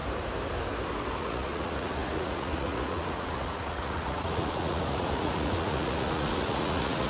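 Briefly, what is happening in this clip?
Steady roar of rushing water from a waterfall or creek cascade.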